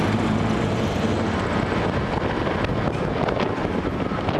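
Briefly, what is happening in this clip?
Diesel engine of a wheeled armoured vehicle running as it drives, heard from on top of the vehicle.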